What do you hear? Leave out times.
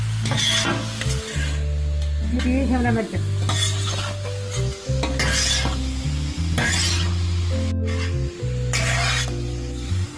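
Metal spatula stirring and scraping sliced bell peppers and onions over a large flat tawa griddle.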